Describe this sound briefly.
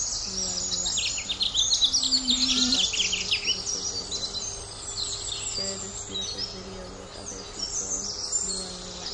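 Birdsong: several birds chirping and trilling in quick repeated phrases, over a faint steady background of ambient noise.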